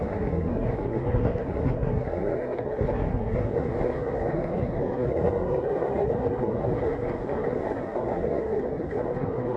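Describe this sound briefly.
Skateboard wheels rolling on rough, cracked asphalt: a steady, loud rumble.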